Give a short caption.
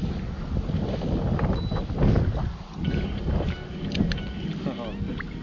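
Wind buffeting the microphone on an open bass boat, with water lapping against the hull.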